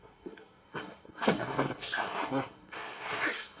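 Styrofoam packing and cardboard scraping and squeaking as a boxed air compressor is twisted and rocked to free it, in irregular scratchy bursts starting about a second in.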